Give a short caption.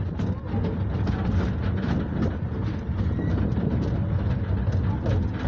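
Miniature railway coach running along its track, heard from on board: a steady rumble from the wheels and running gear, with constant rapid clicking and rattling of the carriage.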